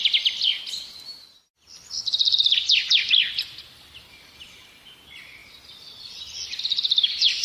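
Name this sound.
bird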